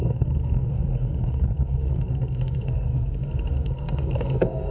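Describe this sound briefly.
Wind and road rumble on a bike-mounted action camera's microphone as the bicycle coasts slowly and nearly stops.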